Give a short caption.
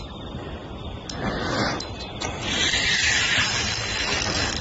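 Fishing reel clicking and ratcheting while a hooked carp is played on a spinning rod.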